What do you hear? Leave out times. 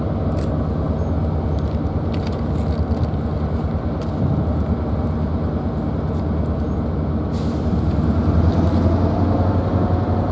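BNSF diesel-electric locomotives rolling past close by, their wheels clicking over the rail joints and their engines running.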